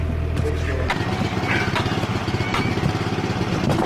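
Sledgehammer blows ramming earth into a used car tyre: about four sharp thuds, each under a second apart, beginning about a second in. A low engine hum from machinery runs underneath at first and stops where the blows begin.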